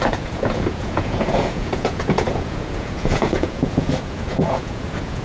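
Scattered soft knocks, clicks and rustling of a person getting up from a swivel office chair and moving about close to the microphone.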